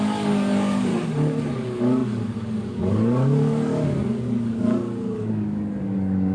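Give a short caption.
Suzuki Jimny off-roader's engine revving hard and easing off again and again while driving through mud.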